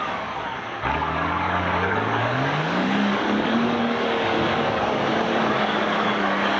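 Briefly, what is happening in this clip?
Off-road 4x4 engines revving hard through deep mud and water, the engine note climbing and dropping again and again as the throttle is worked, over the churning splash of tyres spinning in the mud.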